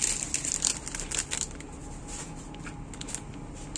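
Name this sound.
plastic packaging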